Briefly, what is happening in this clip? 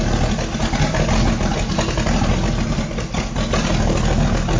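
Boss Hoss motorcycle's V8 engine running loud and uneven.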